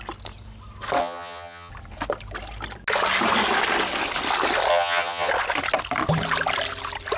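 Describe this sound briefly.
Water splashing and sloshing in a stainless steel basin as raw chicken wings are washed by hand.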